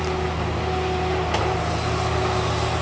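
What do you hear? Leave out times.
Heavy diesel engines of a knuckleboom log loader and slasher saw deck running steadily.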